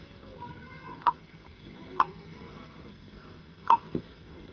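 Puppies yipping during rough play: three short, sharp yips spread over a few seconds, a fainter one right after the last, and faint whining early on.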